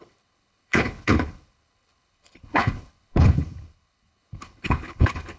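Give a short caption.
Hard knocks and clunks of an old bakelite telephone being handled.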